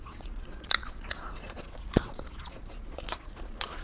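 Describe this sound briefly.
Close-up eating sounds: repeated crunchy bites and chewing of gobi pakoda (deep-fried cauliflower fritters) and masala noodles, in many short, irregular crunches.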